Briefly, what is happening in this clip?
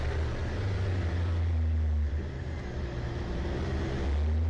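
Nissan Patrol 4WD's engine pulling up a steep dirt climb, its revs dipping and recovering several times.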